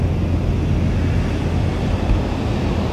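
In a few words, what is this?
vehicle engine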